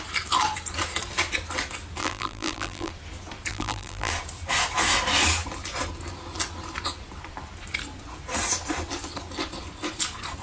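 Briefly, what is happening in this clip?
Close-miked eating: wooden chopsticks clicking and scraping against a ceramic bowl, mixed with chewing of braised pork ribs and green peppers. Frequent sharp clicks throughout, with a few longer, louder stretches of eating noise.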